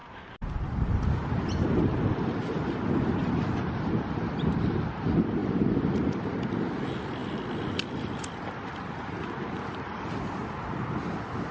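Wind rushing over the microphone of a camera carried on a moving bicycle, a steady rumbling noise that starts suddenly after a brief quieter moment under half a second in.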